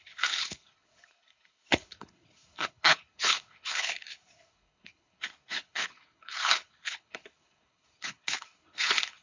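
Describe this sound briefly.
Coconut being husked on a pointed metal spike.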